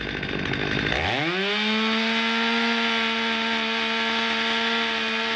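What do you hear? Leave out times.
Stihl two-stroke chainsaw revved in three quick blips.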